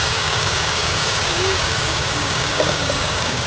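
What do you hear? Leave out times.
Sliced beef sizzling in a hot wok.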